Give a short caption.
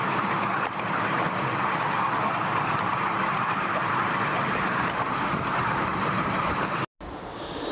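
Miniature railway train running on the track, a steady, loud running noise.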